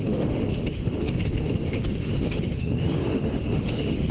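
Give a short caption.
Mountain bike rolling fast over rough dirt singletrack: a steady loud rumble of tyres on the trail, with light rattling from the bike.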